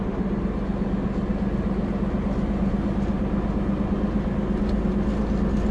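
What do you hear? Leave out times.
Heavy truck's diesel engine and road noise heard from inside the Hino cab while driving.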